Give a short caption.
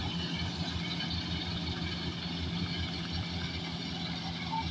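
Combine harvester running while it harvests: a steady engine and machinery drone with a low hum and fast low pulsing.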